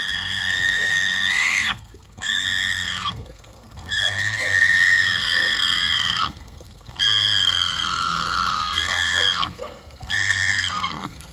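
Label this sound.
pig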